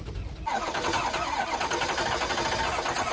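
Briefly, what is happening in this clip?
Ford Power Stroke diesel engine being cranked over in freezing cold with starting fluid, turning over without catching.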